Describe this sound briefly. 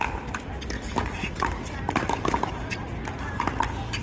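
Pickleball paddles striking a plastic ball during a rally: a long series of sharp pops, some loud and some faint, with voices in the background.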